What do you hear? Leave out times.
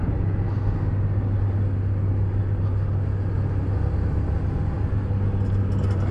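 Yamaha MT-15's single-cylinder engine pulling under way.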